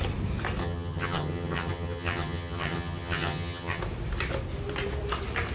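Footsteps going down a stairway, a sharp click at each step, about two steps a second.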